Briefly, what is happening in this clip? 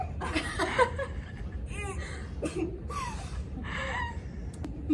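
Several teenage girls laughing and giggling in short bursts.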